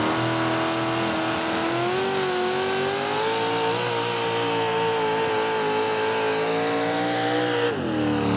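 Supercharged engine of a pickup pulling truck running flat out under load, its pitch held high and slowly climbing. About seven and a half seconds in, the revs fall away sharply.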